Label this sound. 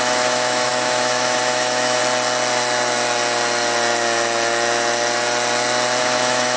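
leaf blower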